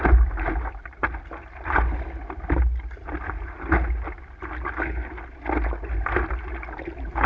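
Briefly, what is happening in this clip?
Water splashing and slapping against the nose of a stand-up paddleboard as it is paddled, with irregular splashes from the paddle strokes, picked up close to the waterline. A low rumble runs underneath.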